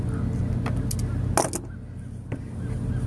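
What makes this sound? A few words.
bird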